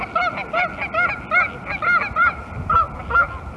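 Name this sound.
goose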